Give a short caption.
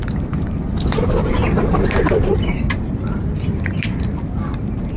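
A flock of house crows feeding, calling now and then.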